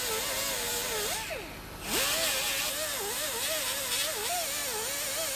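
Small right-angle disc grinder grinding down fresh plug welds on a steel frame rail, its whine wavering in pitch as the disc bears on the metal. About one and a half seconds in, the pitch falls away and the sound dips briefly, then the grinder spins back up and keeps grinding.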